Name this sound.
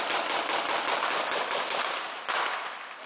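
gunfire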